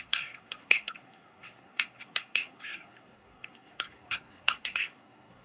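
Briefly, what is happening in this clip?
Cutlery and dishes clinking.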